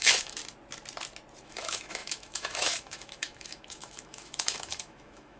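Foil wrapper of a hockey card pack being torn open and crinkled by hand, in irregular bursts of crackling.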